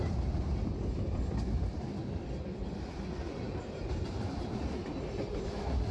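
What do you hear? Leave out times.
Empty centerbeam flatcars of a freight train rolling past close by: a steady rumble of steel wheels on rail with clickety-clack over the joints and the rattling of the empty cars.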